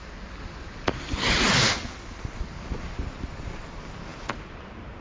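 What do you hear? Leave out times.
Parachute firework rockets going off.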